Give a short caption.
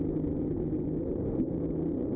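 Jetboat engine running steadily under way, its pitch drifting gently up and down with the throttle, over the rush of the water jet. A few brief sharp clicks stand out.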